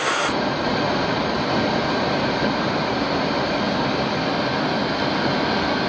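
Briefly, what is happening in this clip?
Steady jet engine noise in flight.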